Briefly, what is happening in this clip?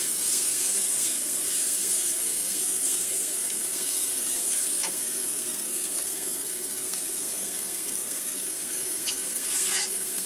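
Fried rice sizzling in a wok while a metal spatula stirs and scrapes it.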